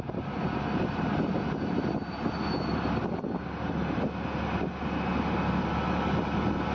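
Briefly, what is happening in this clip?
Auto-rickshaw engine running steadily while the rickshaw drives, with road and wind noise.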